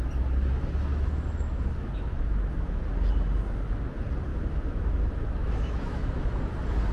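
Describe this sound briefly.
Steady road traffic noise, an even wash of passing cars with a heavy low rumble underneath.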